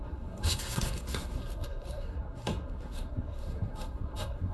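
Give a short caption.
Scattered light clicks, taps and scrapes of a braided hose's fitting being handled and threaded onto a tankless water heater's brass cold-water service port.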